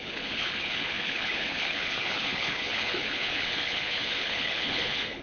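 Small electric gear motors and plastic K'Nex gears of a remote-controlled robot base running as it drives across the floor: a steady, hissy whir that starts just after the beginning and stops about five seconds in.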